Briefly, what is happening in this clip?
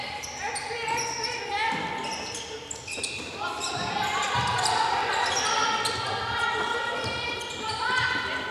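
Basketball game sounds in a large echoing hall: the ball bouncing on the wooden court, high-pitched shoe squeaks and players shouting to each other.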